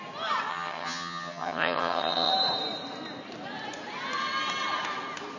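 Volleyball rally: a sharp smack of the ball about a second in, players and spectators shouting, and a short steady blast of a referee's whistle about two seconds in.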